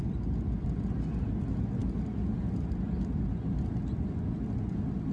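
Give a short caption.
Cabin noise of a Boeing 737-800 on landing.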